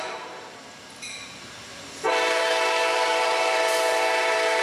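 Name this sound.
train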